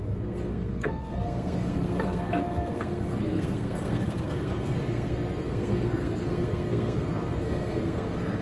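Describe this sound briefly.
MTR M-train standing at a station platform: a steady hum.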